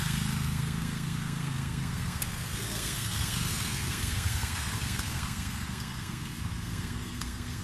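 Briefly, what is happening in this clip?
Motorcycle engine running while tyres ride through shallow floodwater on a paved road, with a steady hiss of water spray.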